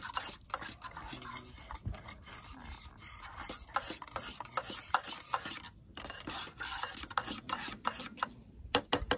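Wooden stirrer scraping and clicking against the inside of an insulated mug as a drink is stirred, with irregular small knocks, a quick cluster of them near the end.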